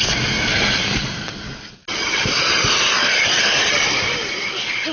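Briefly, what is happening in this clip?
Handheld vacuum cleaner running while a car's interior is vacuumed, heard as a steady loud rush in several short stretches that cut off abruptly and start again. Before that comes a quieter stretch of low rumbling outdoor noise.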